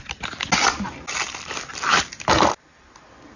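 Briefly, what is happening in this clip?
Packaging being opened by hand: a cardboard box and the plastic wrap around a fluted metal tart tin crinkle, tear and rustle, with many sharp irregular clicks and taps.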